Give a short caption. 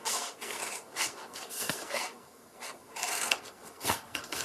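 Scissors cutting through cardstock along score lines: faint snips in short spurts with quiet gaps between.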